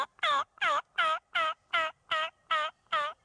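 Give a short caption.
Turkey yelping: a loud run of about ten evenly spaced notes.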